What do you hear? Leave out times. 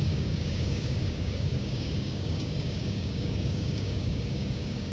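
Vehicle engine and road noise heard from inside the cabin while driving.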